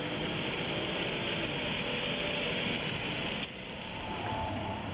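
Car being driven fast around a race track, heard from inside the cabin: a steady rush of engine, tyre and wind noise. About two-thirds of the way through it cuts abruptly to another stretch of driving, with a lower engine drone.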